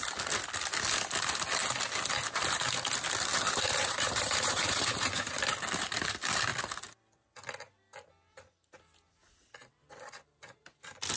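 Vanilla wafers clattering into a glass baking dish as they are shaken from a crinkly plastic bag, a dense rapid clicking for about seven seconds. After that, only a few light taps as the wafers are pushed into place on the glass.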